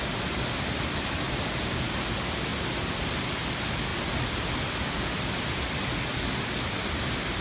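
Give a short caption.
Steady, loud rushing of a tall waterfall crashing into its plunge pool close by.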